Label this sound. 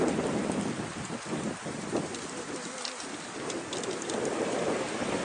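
wind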